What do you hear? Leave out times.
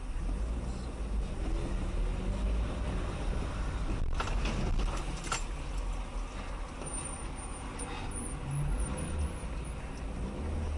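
Traffic and engine rumble picked up by a dashcam microphone inside a car.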